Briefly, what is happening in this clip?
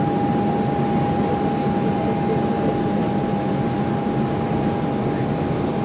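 Jet airliner turbine noise at the boarding stairs.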